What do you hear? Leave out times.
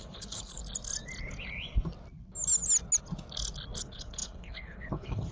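Blue tits calling: a few short, high chirps spaced out.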